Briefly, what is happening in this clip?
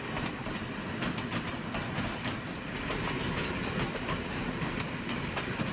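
Train running along the track: a steady rumble and rattle with many small clicks of the wheels on the rails.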